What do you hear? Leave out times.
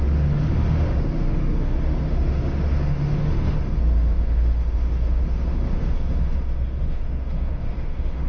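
Volvo B7RLE bus's rear-mounted six-cylinder diesel pulling the bus along, heard from inside the cabin: a deep steady drone.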